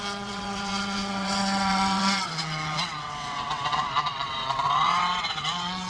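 Racing kart engines passing at high revs, the high-pitched engine note holding and rising, dropping suddenly about two seconds in, then rising and falling again as they work through the course.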